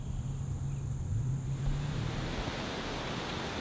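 Steady rush of falling water, a waterfall's roar, fading in from silence and growing louder over the first two seconds, then holding steady.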